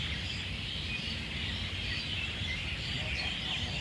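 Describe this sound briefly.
A dense chorus of many birds chirping at once, continuous throughout, over a low rumble of wind on the microphone.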